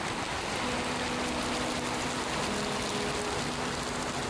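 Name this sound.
wind and water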